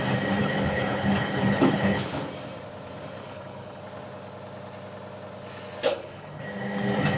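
Eudora Supernova 1002 front-loading washing machine tumbling a large load of coloured laundry during its wash cycle: the drum motor runs with a steady hum and a high whine, stops about two and a half seconds in, and after a sharp click near the end the motor starts again and the drum resumes turning.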